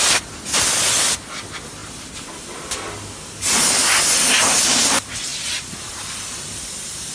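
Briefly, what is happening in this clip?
Pressure washer jet spraying water onto a McHale bale wrapper.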